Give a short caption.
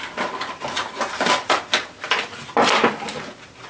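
Plastic toy packaging crinkling and crackling in irregular bursts as small hands grip and pull at the wrapper.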